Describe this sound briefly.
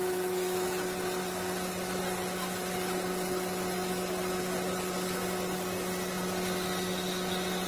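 DigiCam CNC router spindle running steadily at high speed as it cuts printed sign material, giving a constant whine over the steady hiss of its dust-extraction vacuum.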